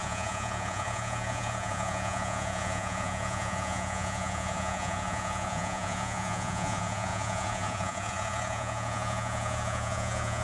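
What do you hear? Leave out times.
Eicher 485 tractor's three-cylinder diesel engine running steadily under load, pulling a rotavator through a wet paddy field.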